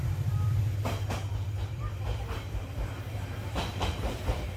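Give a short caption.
Baekdudaegan Canyon Train (V-train) running along the track, heard from inside a passenger car.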